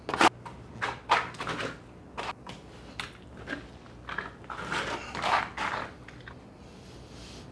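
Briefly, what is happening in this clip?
Intermittent short scrapes of a steel plastering trowel spreading wet plaster and loading from a hawk, irregularly spaced, over a steady low hum.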